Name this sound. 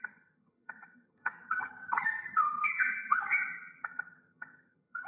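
bulbul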